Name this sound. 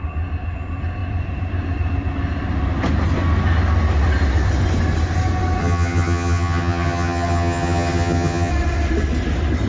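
freight train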